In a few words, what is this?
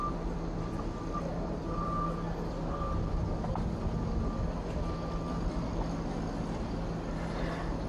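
reversing alarm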